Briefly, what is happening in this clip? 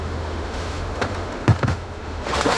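Irregular splashing and sloshing of river water as a hooked salmon thrashes at the surface and is drawn into a landing net.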